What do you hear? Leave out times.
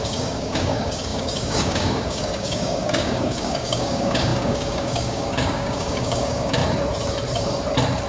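Vertical form-fill-seal pouch packing machine with an auger filler running.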